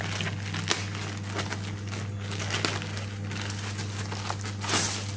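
Clear plastic protective film crinkling and rustling as it is peeled off a laptop, in irregular crackles with a louder rustle about five seconds in, over a steady low hum.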